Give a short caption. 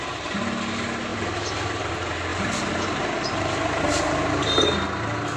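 Dry leaves and twigs catching and burning in a clay mud stove: a steady rushing crackle with a few sharp pops.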